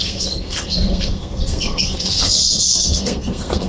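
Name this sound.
goldfinch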